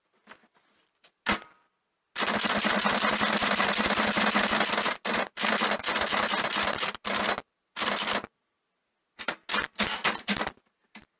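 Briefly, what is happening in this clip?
Olympia SG1 manual typewriter.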